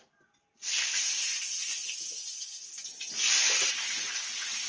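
Cut potato pieces dropped into hot oil in a pan on a gas stove and frying with a loud sizzle. The sizzle starts about a second in and swells again about three and a half seconds in.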